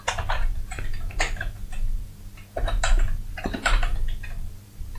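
Typing on a computer keyboard: irregular key clicks in short runs.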